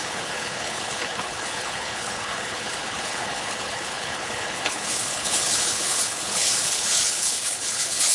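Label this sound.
frying pan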